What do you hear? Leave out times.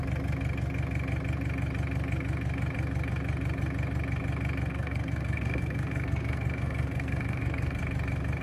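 Toyota 1DZ-II four-cylinder diesel forklift engine idling steadily.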